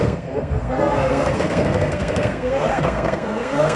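Mazda 26B four-rotor twin-turbo rotary engine in a drifting MX-5, revving hard, its note rising and falling again and again, over the hiss of spinning tyres. A person laughs at the start.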